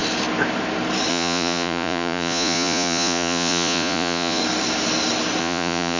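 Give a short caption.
Two continuous-rotation hobby servos running, a steady gear-motor whir whose upper hiss thins and returns several times as tilting the accelerometer board changes their drive.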